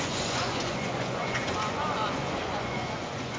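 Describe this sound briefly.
Volkswagen Beetle Turbo's turbocharged four-cylinder engine running with a steady low hum, under outdoor background voices and traffic noise.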